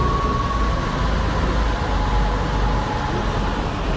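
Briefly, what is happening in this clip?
Tour boat's engines running at cruising speed with the churn of its wake at the stern.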